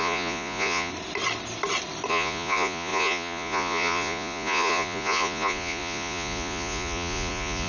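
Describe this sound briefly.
Spoon stirring a pot of chicken stew and knocking against its sides over a steady sizzle.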